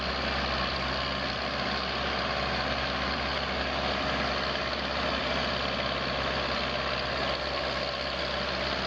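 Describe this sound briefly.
John Deere 3020 tractor's four-cylinder gas engine running steadily at idle.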